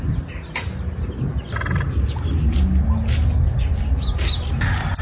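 Small birds chirping now and then over a low outdoor rumble, with a quick run of three sharp, louder high notes near the end.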